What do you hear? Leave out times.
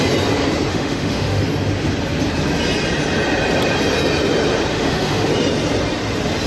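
A freight train of empty double-stack well cars rolling past close by: a steady rumble of steel wheels on the rails, with regular clicking as the wheels pass over the track and a faint high wheel squeal at times.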